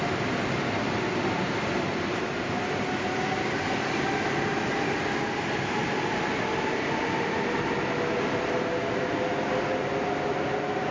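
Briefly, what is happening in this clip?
SJ intercity electric multiple unit pulling out of an underground station: its traction motors whine, rising in pitch as it accelerates, over the steady rumble of wheels on the rails.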